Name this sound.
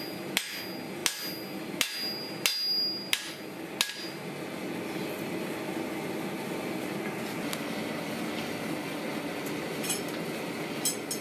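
hammer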